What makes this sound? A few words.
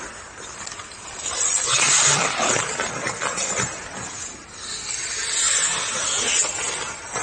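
ice skates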